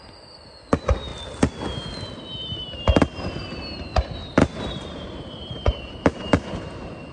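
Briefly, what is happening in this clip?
Starmine fireworks barrage: a couple of separate bangs.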